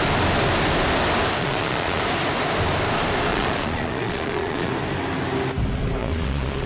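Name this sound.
floodwater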